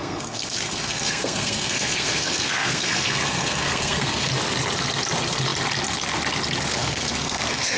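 Hot cooking water poured from a pot through a small stainless steel colander into a steel sink, a steady splashing that starts about half a second in.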